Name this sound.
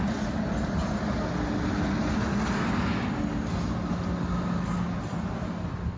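light-rail train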